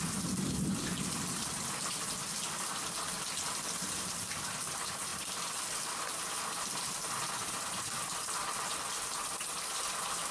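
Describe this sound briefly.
Steady rain during a severe thunderstorm.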